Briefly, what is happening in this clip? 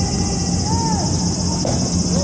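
Steady high-pitched drone of summer insects.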